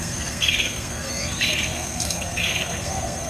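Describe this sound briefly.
Nature ambience.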